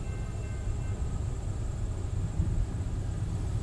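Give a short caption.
A Norfolk Southern AC44C6M freight locomotive's multi-note air horn sounding in the distance as the train approaches.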